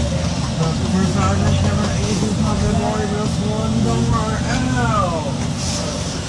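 Steady low rumble of a motor vehicle on the move, with indistinct voices talking over it a couple of times.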